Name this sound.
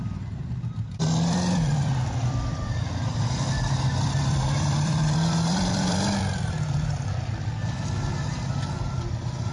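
truck engine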